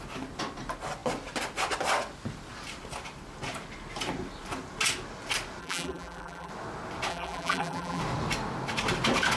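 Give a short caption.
Paintbrush dabbing and stroking oil paint onto a stretched canvas: irregular scratchy taps and rubs, in quick clusters.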